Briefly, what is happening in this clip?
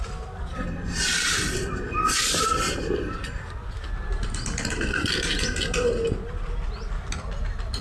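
A woman's voice muffled by a cloth gag over her mouth, coming out as low, wordless mumbling and humming in irregular bursts. Short noisy rustles of the cloth come in several times.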